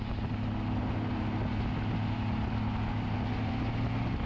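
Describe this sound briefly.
Boat's outboard motor running steadily at speed, with the rush of water and wind.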